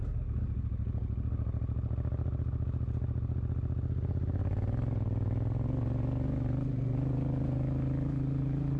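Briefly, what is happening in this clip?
Honda Africa Twin Adventure Sports' parallel-twin engine running under way on a gravel track, its note dropping and rising several times with throttle and gear changes. Steady rough tyre noise on loose gravel runs underneath.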